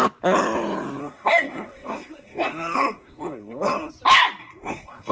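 Dogs play-growling and barking at close range: a run of short growls and grumbly barks about every half second, with one sharp, loud bark about four seconds in.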